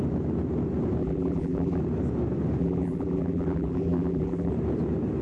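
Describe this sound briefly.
Steady, loud drone of an Airbus A320's engines and rushing air, heard inside the cabin from a seat over the wing, in flight shortly after takeoff.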